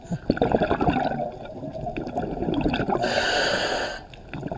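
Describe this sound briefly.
Scuba diver breathing through a regulator underwater.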